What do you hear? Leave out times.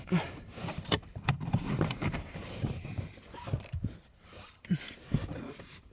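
Hand-fitted trim cover and plastic clips in a car footwell.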